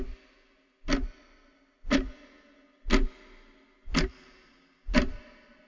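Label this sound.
clock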